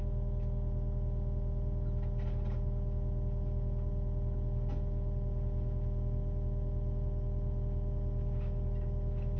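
Diesel excavator engine running at a steady speed, a constant hum with several fixed pitches. A few faint knocks of stone and rubble falling come through as the cottage wall is pulled down.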